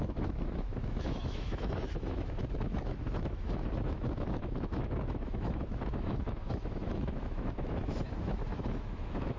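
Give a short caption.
Steady wind rush on the microphone of a Honda GL1500 Gold Wing motorcycle cruising at road speed, with the bike's engine and tyre noise underneath.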